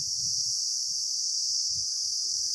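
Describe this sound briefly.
Steady high-pitched insect chorus at dusk over open fields.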